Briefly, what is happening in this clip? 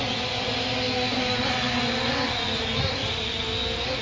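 Small propeller drone in flight, giving a steady insect-like buzzing whine from its spinning propellers.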